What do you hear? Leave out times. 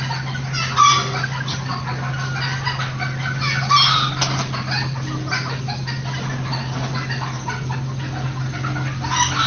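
Chickens clucking and calling in short bursts scattered throughout.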